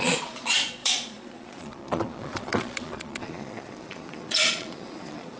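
Caulking gun being worked along a baseboard joint: several sharp clicks from the trigger and plunger, and short rustling noises, the loudest about four seconds in.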